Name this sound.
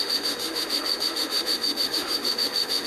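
metal lathe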